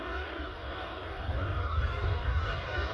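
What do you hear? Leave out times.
Jet engines of a Singapore Airlines Airbus A380 (Rolls-Royce Trent 900s) running loud as the jet moves along the runway.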